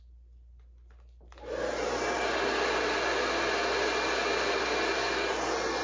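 A few faint clicks, then a handheld hair dryer switched on about one and a half seconds in, blowing steadily with a constant whine in the rush of air.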